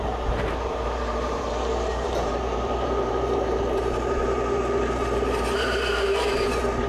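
Horizontal metal-cutting bandsaw running with its blade cutting through a small round metal workpiece: a steady motor-and-blade whir. It grows louder and brighter for about a second, a little past the middle.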